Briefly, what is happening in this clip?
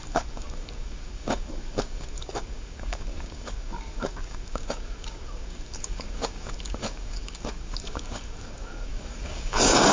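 Mouth sounds of eating: chewing with many small crisp crunches and wet clicks, as of pickled side dishes.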